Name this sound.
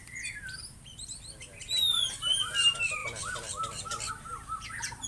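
bird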